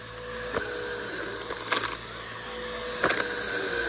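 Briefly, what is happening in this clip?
Bissell upright vacuum cleaner running steadily as it is pushed over grass and bare dirt.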